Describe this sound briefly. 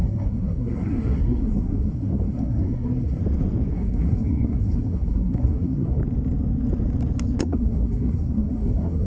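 Steady low rumble of wind buffeting a bicycle-mounted camera's microphone, mixed with the rolling noise of a bicycle on a paved path.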